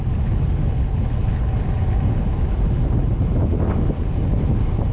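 Wind rushing over the camera microphone of a cyclist riding a road bike at speed: a steady, loud, low rumbling rush with no distinct events.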